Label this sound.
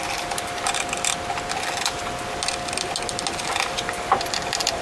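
screwdriver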